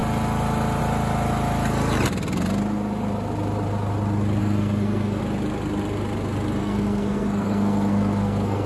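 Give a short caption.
Craftsman DLS3500 riding mower's 20 hp Briggs & Stratton Intek single-cylinder engine being started.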